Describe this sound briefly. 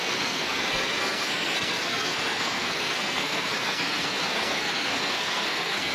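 Heavy rain pouring steadily onto corrugated metal roofs: a loud, even hiss with no let-up.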